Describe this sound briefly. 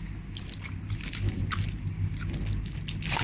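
Close-up chewing of a mouthful of fried flat rice noodles (koay teow goreng).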